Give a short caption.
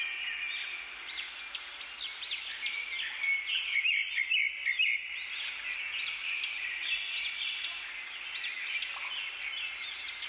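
Small birds chirping, many short overlapping calls over a faint background hiss.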